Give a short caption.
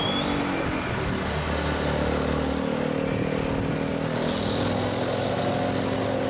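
Heavy diesel truck engine running at low revs as a heavily loaded dump truck passes.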